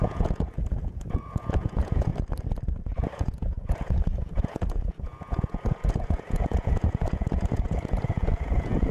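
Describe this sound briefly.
Radio-controlled monster truck driving over grass, heard from a camera riding on it: a constant rapid clatter and rattle of the chassis and wheels over the bumpy ground, with a thin motor whine that comes and goes.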